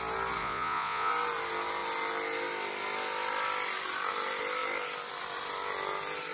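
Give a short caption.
Handheld electric sander running steadily under load against pool plaster, sanding down the peeling plaster.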